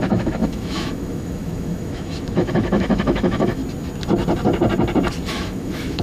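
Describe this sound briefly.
A coin scratching the coating off an instant lottery scratch ticket, in about ten short bursts of rapid back-and-forth scrapes with pauses between them.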